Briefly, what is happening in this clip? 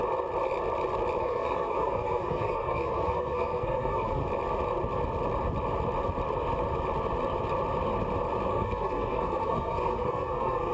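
Steady rush of wind and road noise on the microphone of a camera mounted on a moving bicycle.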